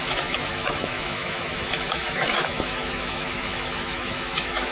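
Steady hiss and low hum of a home-video camcorder's recording, with a few faint clicks in the first three seconds.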